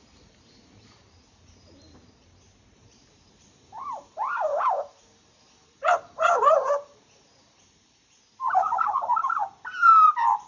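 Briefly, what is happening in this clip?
Australian magpie singing in short warbling phrases.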